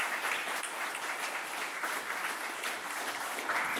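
Audience applauding, which dies away near the end.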